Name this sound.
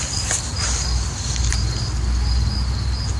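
cricket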